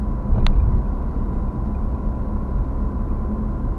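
Moving car's engine and tyre rumble heard inside the cabin, steady and low, with one sharp click about two-thirds of a second in.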